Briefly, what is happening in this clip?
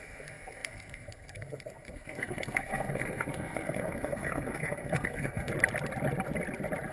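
Underwater sound from a camera in a housing.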